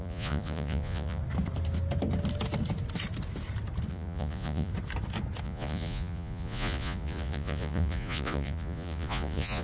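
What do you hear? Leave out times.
Plastic door water shield being handled and pressed onto the door's adhesive seal: irregular crinkling and small clicks, over a steady low rumble.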